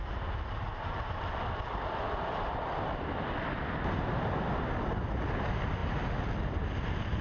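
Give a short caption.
Loud wind rushing over the microphone of a pole-mounted action camera during a fast ski run, mixed with the hiss of skis carving on packed snow.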